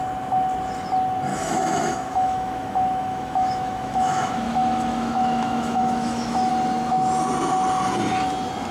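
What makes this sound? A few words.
car chime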